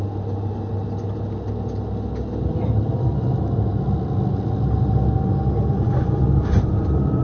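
Rolls-Royce Dart turboprop engine of a Hawker Siddeley HS 748 spooling up during start: a steady low rumble that grows louder about two seconds in, with a thin whine slowly rising in pitch.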